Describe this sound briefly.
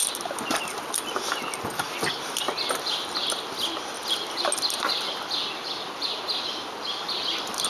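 A bloodhound and a black Labrador puppy play-wrestling on a wooden deck: scattered clicks and scuffles of paws and claws on the boards, with small dog vocal sounds.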